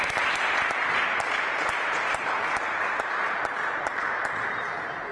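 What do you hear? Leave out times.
Spectators applauding a won point in a table tennis match.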